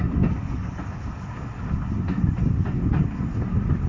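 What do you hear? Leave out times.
Wooden-bodied passenger coaches of a steam-hauled train running along the track, heard close up from a carriage window: a steady rumble from the wheels with irregular clicks as they pass over rail joints.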